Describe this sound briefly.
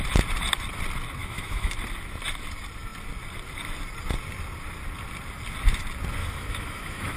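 Electric bike riding over a rough dirt track: steady wind rush on the chest-mounted camera's microphone and tyre rumble, with a few sharp knocks from bumps.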